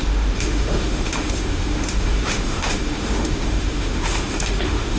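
A person chewing a mouthful of breakfast food, close to the microphone, with scattered soft clicks and wet mouth sounds.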